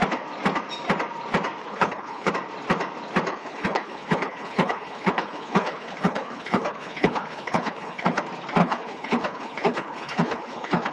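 10 hp Blackstone single-cylinder horizontal stationary engine running, a steady sharp beat about three times a second, with its governor not working.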